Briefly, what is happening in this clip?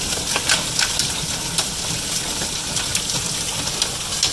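Hail storm: a steady hiss of falling hail and rain, with frequent sharp, irregular clicks of hailstones striking.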